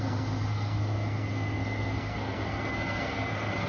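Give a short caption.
Diesel engines of a Case IH tractor pulling a grain cart and a Case IH combine harvester running in a wheat field. They grow steadily louder as the machines pass close by.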